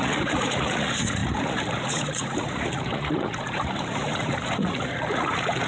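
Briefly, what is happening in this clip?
Water trickling and washing along the hull of a MacGregor 26X sailboat running under spinnaker, with a few light knocks.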